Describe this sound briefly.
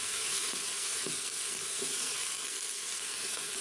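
Diced onions and green bell pepper sizzling in butter in an electric pressure cooker's inner pot, the onions starting to brown. A spoon stirs the vegetables, with a few light clicks and scrapes against the pot.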